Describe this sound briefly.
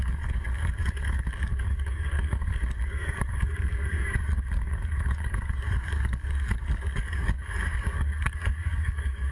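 Wind rushing over a GoPro camera's microphone as a mountain bike rolls fast along a dirt trail: a steady, heavy low rumble, with the bike and camera mount rattling in constant small knocks over roots and rocks.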